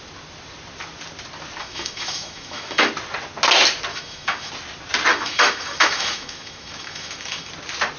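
A string of sharp knocks and clatters, the loudest about three and a half seconds in, with a few fainter ones later.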